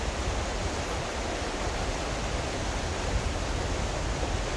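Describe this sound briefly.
Steady rush of a fast, rocky mountain stream.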